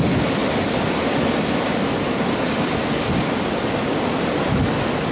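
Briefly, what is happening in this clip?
Storm surf: heavy waves breaking and washing over a rocky breakwater in a continuous loud rush that swells and eases, with a few low thumps, and wind buffeting the microphone.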